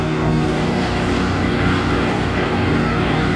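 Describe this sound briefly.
Belt-driven Frick circular sawmill running steadily, its large blade spinning.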